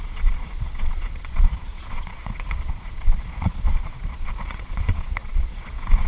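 Walking footsteps on grass, heard as uneven low thumps about twice a second as the action camera is carried and jostled, with faint rustling.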